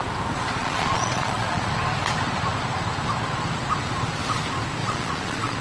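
Forest ambience: a steady background hiss with a regular series of short high chirps, about three a second, through the second half, and a single sharp click near the middle.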